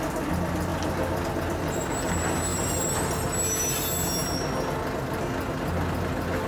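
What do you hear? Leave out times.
Steam tank locomotive standing on a turntable with a steady low mechanical drone.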